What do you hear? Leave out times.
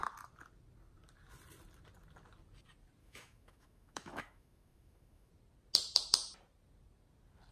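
Hands handling foam squishy toys and a clay block.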